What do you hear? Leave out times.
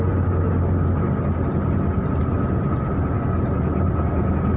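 Car driving steadily, heard from inside the cabin: a constant low engine and road drone with a faint steady whine above it.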